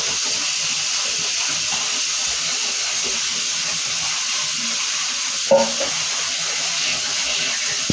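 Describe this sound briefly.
Bathroom washbasin tap running steadily into a small bin being rinsed in the basin.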